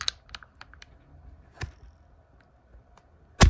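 Handling noise on the recording device as hands reach and fumble at it: a few light clicks and taps, then one loud knock near the end.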